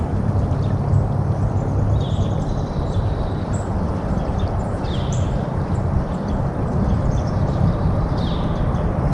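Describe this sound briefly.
Steady low rushing of river water and wind.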